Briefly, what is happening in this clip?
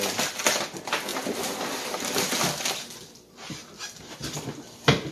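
Plastic grocery packaging crinkling and rustling as bagged salads and plastic containers are pulled out of a duffel bag and set down on a wooden table, with a few sharp knocks.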